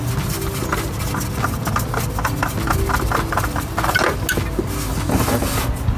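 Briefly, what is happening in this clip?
Old spin-on oil filter being unscrewed by hand: a run of small clicks and rubbing as it turns on its threaded mount.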